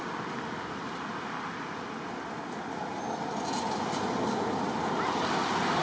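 Steady outdoor background noise, an even hiss and rumble with no distinct sounds standing out, growing slightly louder toward the end.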